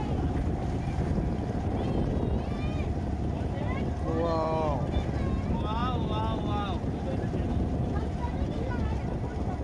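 Motorboat engine running steadily, with wind on the microphone. Indistinct voices talk over it, most clearly about halfway through.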